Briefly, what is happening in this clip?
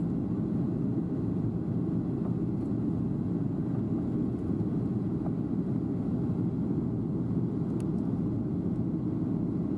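Steady cabin noise inside a Boeing 737-700 on descent: the even drone of its CFM56-7B turbofan engines mixed with rushing airflow, heard through the fuselage.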